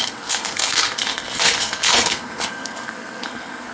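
A foil trading-card pack (2014 Panini Prizm World Cup) being torn open and crinkled by hand: a quick run of sharp crackles and rips, loudest around a second and a half to two seconds in.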